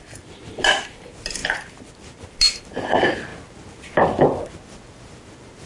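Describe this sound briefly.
Metal tongs clinking and scraping against a ceramic bowl while tossing cucumber and red onion slaw in vinaigrette: a series of about seven separate clinks, each with a short rustling scrape.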